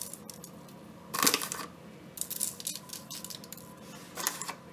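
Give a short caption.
Sesame seeds sprinkled by hand onto egg-washed buns on a parchment-lined baking tray.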